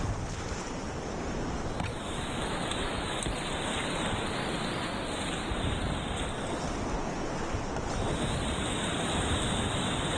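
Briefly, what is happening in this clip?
Whitewater rapids rushing and splashing loud and close around a kayak running them, water spraying over the boat and the action camera. A steady, dense rush with no let-up.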